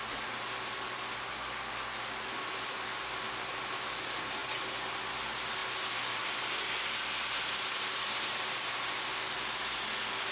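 Steady machine hum with an even hiss, like a running fan or pump, holding level throughout.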